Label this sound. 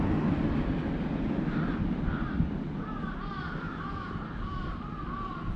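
bird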